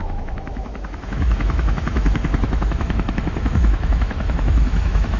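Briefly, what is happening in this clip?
Helicopter in flight, its rotor blades beating fast and steadily.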